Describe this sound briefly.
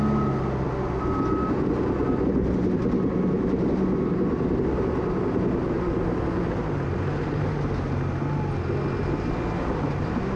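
Cat D5K dozer's diesel engine running steadily while the blade pushes dirt and rock.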